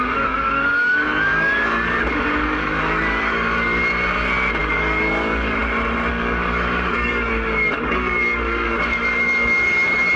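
Porsche 997.1 Cup car's 3.6-litre flat-six engine running hard on track, heard from inside the cabin. It rises in pitch over the first couple of seconds, then holds with a high steady whine over it, with a brief dip about eight seconds in.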